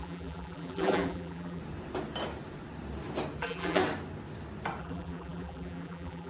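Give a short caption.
Intermittent metallic clinks and knocks as steel tools and parts are handled at a manual lathe, about ten separate strikes with short gaps between them.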